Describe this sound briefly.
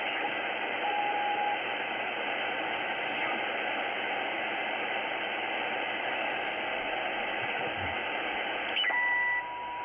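Tecsun S-2200x shortwave receiver's speaker giving steady static hiss while being tuned through the 3200–3330 kHz range in single sideband mode.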